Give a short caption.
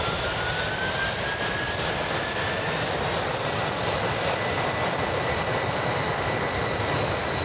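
McDonnell Douglas MD-11 freighter's three jet engines spooling up to takeoff power on the takeoff roll.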